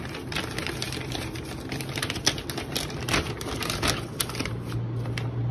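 Thin clear plastic bag crinkling and rustling in a dense run of irregular crackles as a cardboard cake box is drawn out of it, with a low steady hum underneath.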